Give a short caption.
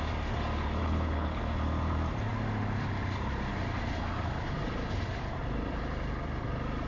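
Yamaha Serow trail bike's single-cylinder four-stroke engine running under way, recorded from on board, its note rising and falling with the throttle.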